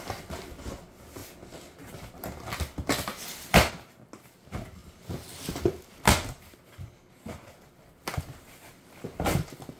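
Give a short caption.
Cardboard box being opened and its contents handled by hand: irregular knocks, thumps and rustling.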